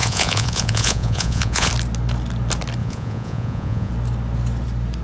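Plastic foil booster-pack wrapper crinkling as trading cards are slid out of it, the crackling dense for about two seconds and then thinning to occasional light rustles of card handling. A steady low hum runs underneath.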